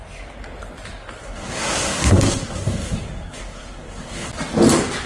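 Large solar panel and its cardboard shipping box being handled: a dull thud about one and a half seconds in, and a second, softer knock with some cardboard scraping near the end.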